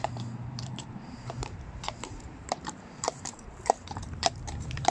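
Horse's hooves striking tarmac in an uneven clip-clop, about three to four strikes a second, getting louder in the second half as the horse draws alongside.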